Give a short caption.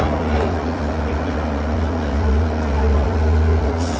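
Heavy diesel engines of an excavator loading a dump truck, running steadily with a note that dips and rises slightly under load. A few sharp knocks sound over it.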